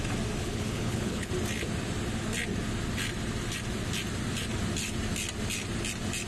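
Socket ratchet on an extension bar being worked in short strokes, giving bursts of clicking that come quicker and quicker, at the oil filter of a Nissan Civilian bus's four-cylinder turbo engine. A steady low rumble runs underneath.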